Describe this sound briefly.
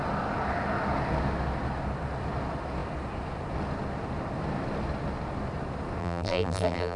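Steady engine and road rumble inside a delivery truck's cab while driving, swelling and easing a little as it goes.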